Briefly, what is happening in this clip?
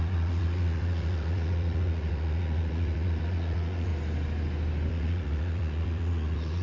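Steady low rumble of a diesel train running on without change.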